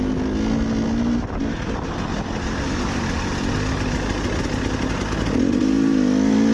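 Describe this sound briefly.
300 cc two-stroke enduro motorcycle being ridden, its engine revving up and down over and over as the rider works the throttle.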